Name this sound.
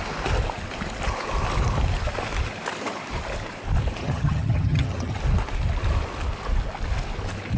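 wind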